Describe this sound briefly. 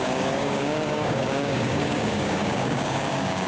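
Several demolition derby compact cars' engines revving hard at once, their pitches overlapping and rising and falling as the cars push and ram.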